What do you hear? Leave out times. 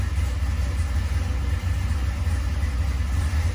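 Corvette's 427 big-block V8, fuel-injected with Holley EFI, idling steadily at about 1,000 rpm with a deep, even rumble.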